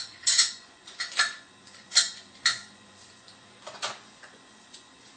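About ten light, irregular clicks and taps of makeup containers and a brush being handled, as setting powder is taken up; they thin out and grow fainter after about three seconds.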